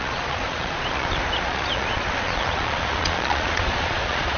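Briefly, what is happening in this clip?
Steady hiss of wet, rainy woodland.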